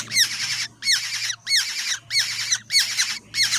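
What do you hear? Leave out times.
Black-hooded oriole nestlings begging in the nest, a rapid string of short, squeaky calls.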